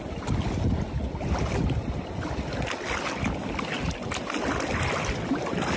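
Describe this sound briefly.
Wind buffeting the microphone over shallow sea water washing at the shoreline, with scattered sharp clicks.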